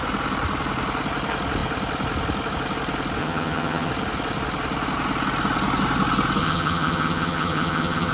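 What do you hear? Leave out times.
Ford E450 Super Duty bus engine idling steadily under the open hood, with an even pulse.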